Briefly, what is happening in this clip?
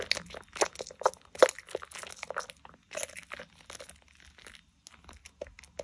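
Hands squeezing and kneading thick Dove shea butter soap lather, the foam crackling and popping densely as it is worked.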